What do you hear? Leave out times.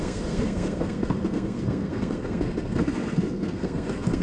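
Summer toboggan sled running down its stainless-steel trough track: a steady rumble with irregular rattling from the sled in the metal channel.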